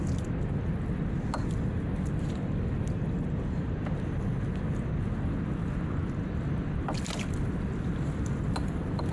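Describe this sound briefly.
Steady low rumbling noise with a few short sharp clicks and knocks scattered through it.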